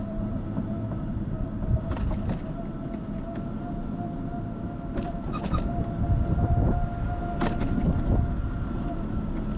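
Car driving over a rough road, heard on a camera mounted to the car: a steady low road and tyre rumble with a thin steady whine, broken by a few sharp knocks and rattles over bumps. The whine fades out near the end.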